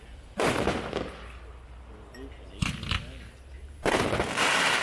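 Hot Fireworks 'Crown' consumer firework cake firing. Three shots go off, about a second in, near the middle and about four seconds in, each bursting with a rattle of crackling pops. The last one ends in a denser crackling hiss.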